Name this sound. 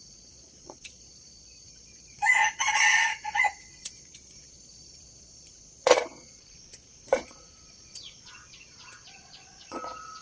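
rooster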